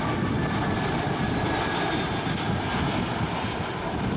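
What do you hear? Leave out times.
Airbus A320 jet airliner landing.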